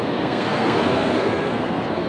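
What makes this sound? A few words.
ocean surf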